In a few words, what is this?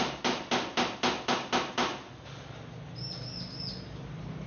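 hammer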